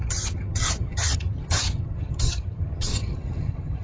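Aerosol spray can of engine enamel primer spraying in about seven short bursts of hiss, laying down a first coat of primer.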